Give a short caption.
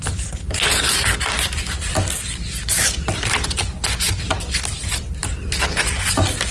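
Strips of construction paper rustling, sliding and being creased as they are folded over one another into an accordion fold, in irregular soft scrapes and crinkles.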